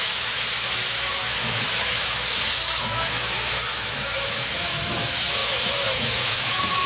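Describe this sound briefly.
2-8-2 Mikado steam locomotive #142 getting its train under way.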